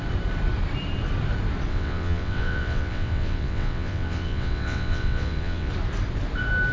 Taipei Station, Taipei city, Taiwan - In the station hall
In the station hall, Station information broadcast
Taipei City, Zhongzheng District, 台北車站(東三)(下客), 3 March 2017, 06:43